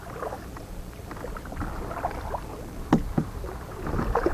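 Kayak paddle strokes: the blades dipping into and lifting out of the water, with scattered splashes and drips, the sharpest about three seconds in, over a low steady rumble.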